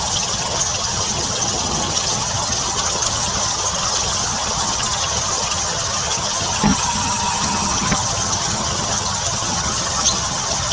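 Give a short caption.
Thin stream of water trickling steadily down a wet mossy rock into a shallow pool, with a few faint ticks.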